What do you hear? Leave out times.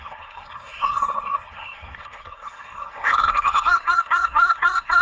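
Female zebra dove (local perkutut) calling.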